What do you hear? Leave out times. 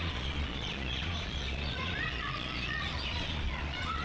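Birds chirping and twittering, with two quick runs of rapid chirps, over a low steady background rumble.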